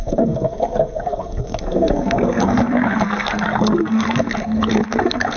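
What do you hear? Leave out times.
Muffled underwater water rushing and bubbling, picked up by a submerged camera.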